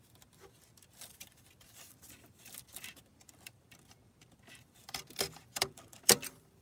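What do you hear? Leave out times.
Small clicks, scrapes and rattles of the thermostat-housing retainer clip on an R56 Mini Cooper S coolant crossover pipe being worked off by hand.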